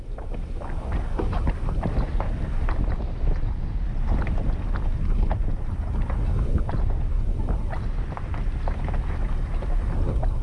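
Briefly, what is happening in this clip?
Pickup truck driving on a rough gravel dirt road: tyres crunching over gravel and stones, with many short sharp ticks and crackles over a heavy low rumble of wind buffeting a microphone held out the side window.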